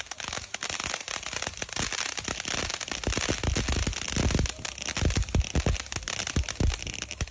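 Fireworks crackling: a dense, irregular run of sharp cracks and pops that stops suddenly near the end.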